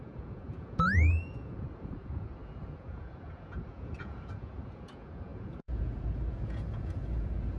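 A short metallic squeal that rises in pitch and then holds, with a thud under it, about half a second in, as the rescue car's brake stopper is clamped onto its rail. A steady low rumble follows in the second half.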